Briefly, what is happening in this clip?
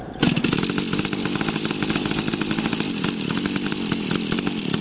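Petrol two-stroke engine of a large radio-controlled model plane being hand-started: a few short sputtering bursts.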